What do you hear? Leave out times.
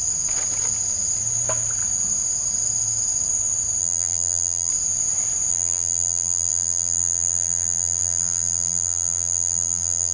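Steady chorus of insects: a continuous, shrill, high-pitched drone that never breaks.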